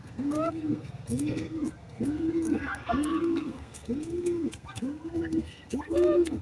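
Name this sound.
francolin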